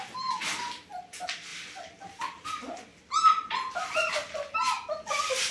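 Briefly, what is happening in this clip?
German Shepherd puppies whining and yipping in many short, high, wavering cries.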